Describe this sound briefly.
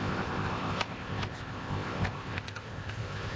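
Metal spatulas and ladles scraping and clanking against large shallow woks as fried rice and fried kuey teow are stirred and tossed, with irregular sharp knocks over a steady background noise.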